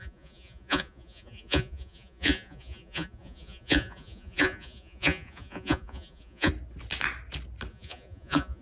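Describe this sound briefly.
Thick slime squished, stretched and pressed by hand: dense crackling squelches and small air pops.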